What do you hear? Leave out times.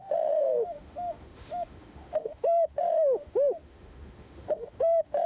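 Spotted dove cooing in a stuttering pattern ('gù cà lăm').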